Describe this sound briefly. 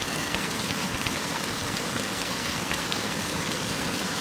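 Mountain stream falling as a waterfall over a rock face: a steady rushing of falling water that does not change.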